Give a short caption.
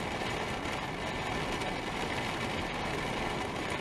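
Heavy rain pouring down on an RV during a thunderstorm, heard from inside: a steady, even hiss with no thunderclap and no change in strength.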